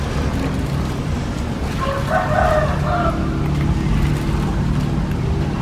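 A rooster crows once, about two seconds in, over a steady low rumble.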